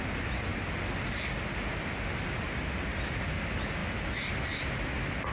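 Outdoor ambience: a steady background hiss with a few short bird calls, two of them close together past the middle, and a single brief tick shortly before the end.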